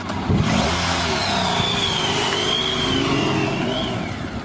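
Police motorcycle engines revving as the bikes pull away, with a high wavering whine above the engine noise. The engine sound drops off about four seconds in as a bike rides away.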